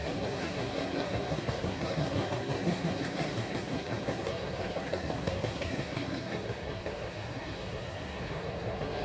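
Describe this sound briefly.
A CSX freight train's cars rolling past: a continuous rolling noise of steel wheels on the rails that swells and eases slightly as the cars go by.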